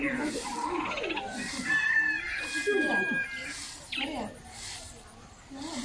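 Birds and farmyard fowl calling in short pitched calls, a few held as steady whistles near the middle. Beneath them, the soft repeated swish of a grass broom sweeping bare dirt.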